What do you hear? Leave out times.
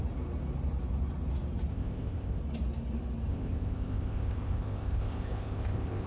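Steady low vehicle rumble with a few faint ticks and rattles over it.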